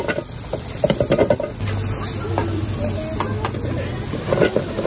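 Food-stall cooking noise: sharp clinks and knocks of utensils over a steady hiss, in a few short clusters near the start, about a second in and near the end.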